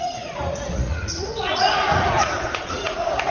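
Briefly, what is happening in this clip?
A basketball being dribbled on a hardwood gym floor, with sneakers squeaking and background voices echoing in a large gym.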